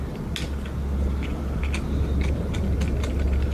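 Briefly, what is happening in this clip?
Small objects being handled: scattered light ticks and taps.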